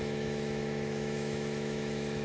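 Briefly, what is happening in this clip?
Pressure washer at a bike wash, its motor running with a steady hum and the hiss of the spray while a motorcycle is washed.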